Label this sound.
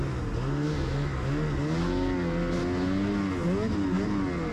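snowmobile engine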